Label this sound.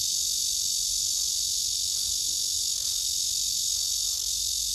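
cicada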